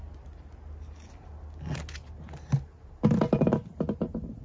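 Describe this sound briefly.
Irregular knocks and clatter of a wooden hammer handle and hand tools being handled on an old wooden workbench.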